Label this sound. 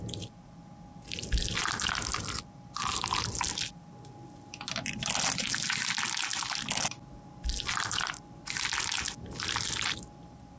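plastic bag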